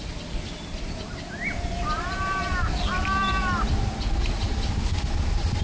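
An animal calls twice, two drawn-out, arching calls of just under a second each, a little over one and a half seconds in, with a short rising chirp just before them. A low rumble runs underneath.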